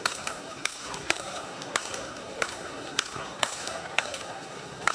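Speedball rally: rackets striking the tethered ball in turn, about ten sharp cracks at roughly two a second.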